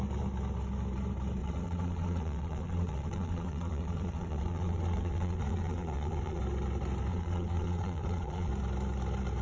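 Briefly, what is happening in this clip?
Pickup truck's cammed V8 (stage 4 Texas Speedway truck cam) idling steadily through a new Borla XR1 exhaust with dual side-exit tips, heard close to the tips.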